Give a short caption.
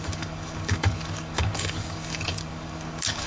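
Cardboard shipping box being opened by hand: scattered scratches, scrapes and crackles as the packing tape is picked open and the flaps are pulled back.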